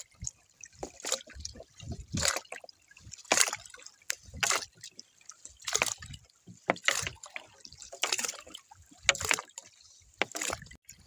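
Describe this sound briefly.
Fishing net being paid out by hand over the side of an outrigger boat into the sea: irregular splashes and knocks as the net slides over the gunwale and drops into the water, with water trickling and sloshing.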